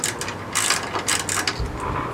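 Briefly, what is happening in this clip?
Ratchet wrench with a 10 mm socket turning out a bolt that is undoing easily.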